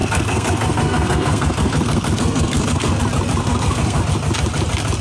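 A small engine running steadily at a fast, even pulse.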